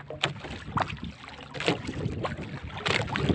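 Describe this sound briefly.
Sharp knocks and clatter on a wooden outrigger boat as a longline is hauled in hand over hand and dropped into a wooden box, over a steady background of wind and water.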